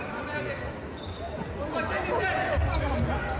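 Futsal ball thudding as it is kicked and bounces on an indoor court floor, the knocks echoing in a large sports hall, heavier from near the middle on.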